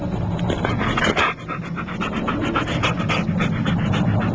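A dog panting rapidly and rhythmically, over a steady low hum.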